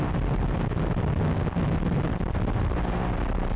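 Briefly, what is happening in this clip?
Small FPV racing quadcopter's brushless motors and propellers, heard on board.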